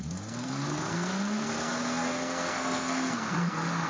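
Jeep Cherokee XJ engine revved hard while its tyres spin and churn through deep mud: the pitch climbs over about a second, holds high, then drops about three seconds in.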